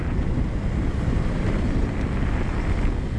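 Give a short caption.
Steady wind rushing over the camera's microphone on a moving motorbike, mixed with the motorbike's engine and tyre noise.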